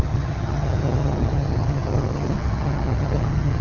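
Surf washing and foaming over a rocky reef ledge, with wind buffeting the microphone in a heavy low rumble. A wash of surf swells from about one to three seconds in.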